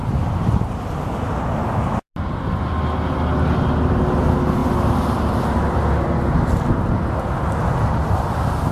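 Highway traffic passing, a steady rush of vehicles with wind buffeting the microphone; a vehicle's steady hum rises out of it from about two and a half to six and a half seconds in. The sound drops out for a split second about two seconds in.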